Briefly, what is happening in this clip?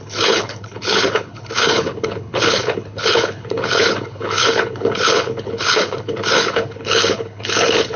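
Compressed-air spray gun hissing steadily as it sprays down a bare engine block.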